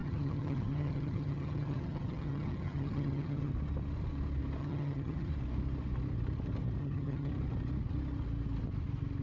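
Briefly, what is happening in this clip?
BMW R1250GS motorcycle's boxer-twin engine running steadily while riding.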